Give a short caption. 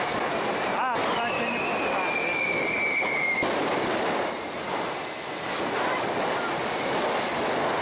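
Continuous dense hissing and crackling of many festival rockets fired along a narrow street, with three descending whistles standing out from it.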